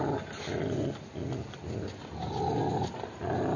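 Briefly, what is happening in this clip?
Rottweiler growling in a run of short, rough bursts while it tugs on a rope in a tug-of-war game.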